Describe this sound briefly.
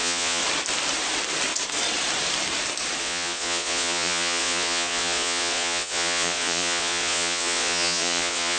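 Steady rain falling: an even hiss with a few sharp ticks of single drops scattered through it.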